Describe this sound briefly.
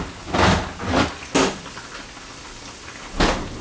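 A clip-lid plastic kimchi container set down on the counter and opened.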